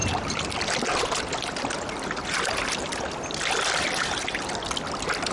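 Wooden river boat being poled through calm water: irregular small splashes and trickles from the poles over a low watery hiss.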